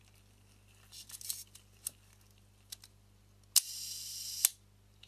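Mamiya-Sekor C 127mm f/3.8 leaf shutter fired at a slow speed during a timing check after reassembly: a sharp click as the blades open, the shutter's slow-speed gear train buzzing for just under a second, then a sharp click as they close. A few light clicks and ticks come before it from handling the speed ring.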